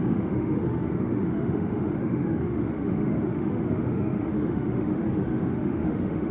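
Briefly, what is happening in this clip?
Passenger train running along the track, heard from inside the carriage as a steady rumble of wheels and running gear.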